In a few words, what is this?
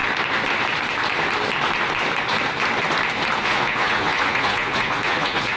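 applause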